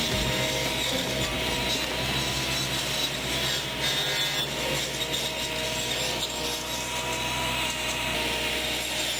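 Tractor-mounted reach-arm hedge cutter running, its rotating cutting head chewing through scrub and small tree branches, with a steady whine over the cutting noise.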